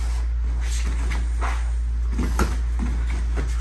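Point-sparring exchange on a foam mat: feet scuffing and stamping, with padded gloves and foot pads striking in a scatter of short thuds, the sharpest about two and a half seconds in, where short grunts are also heard. A steady low hum runs underneath.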